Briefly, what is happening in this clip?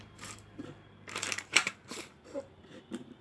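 Plastic and paper packaging rustling and crinkling as it is handled, in three spells of bursts with short pauses between them.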